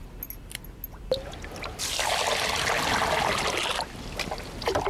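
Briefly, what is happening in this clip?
Green chillies and onions being cut on an iron boti blade, a series of sharp clicks.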